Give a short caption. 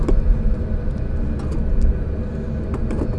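Low, gusting rumble of wind on the microphone.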